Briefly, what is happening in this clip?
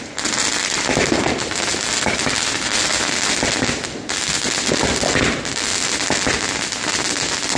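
Weco Matrix firework battery firing its tubes.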